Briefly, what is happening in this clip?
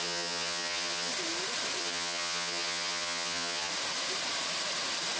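Waterfall rushing steadily, a dense even hiss of falling water.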